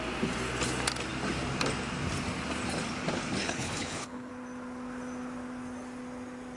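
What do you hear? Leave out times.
Outdoor roadside noise, traffic-like, with a steady low hum and scattered sharp clicks and knocks. The background changes abruptly a few times.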